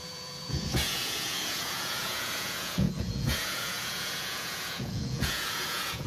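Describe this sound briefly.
Henry Xtra vacuum cleaner running with a steady hiss and motor hum.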